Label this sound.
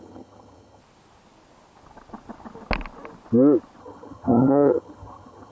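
man shouting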